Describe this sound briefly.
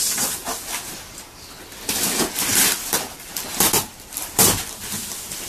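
Packing tape being ripped and peeled off a large cardboard box, the cardboard tearing and crackling in irregular sharp bursts as the flaps are pulled open.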